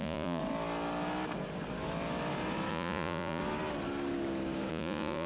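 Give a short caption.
Aprilia Tuono sport motorcycle engines accelerating hard.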